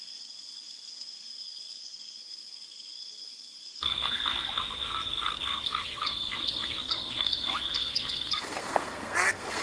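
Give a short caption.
A run of different animal calls cut one after another. It opens with fast, repeated waterbird calls.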